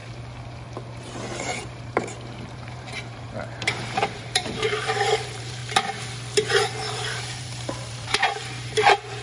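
Pork and chicken frying in a cast-iron pot as diced smoked sausage is tipped in and stirred with a metal spoon: a steady sizzle with irregular clanks and scrapes of the spoon on the pot, busier from about three and a half seconds in.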